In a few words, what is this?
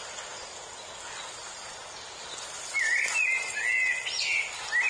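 bird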